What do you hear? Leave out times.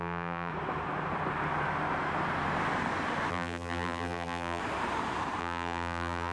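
Fire engines pass one after another with sirens wailing and engines droning.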